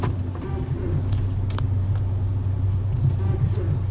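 Car engine idling, a steady low hum heard inside the cabin, with two sharp clicks, one right at the start and one a little under two seconds in.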